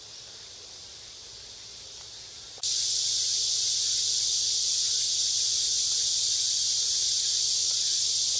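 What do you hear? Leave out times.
Cicadas buzzing.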